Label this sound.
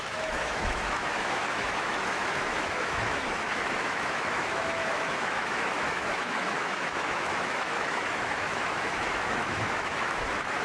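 audience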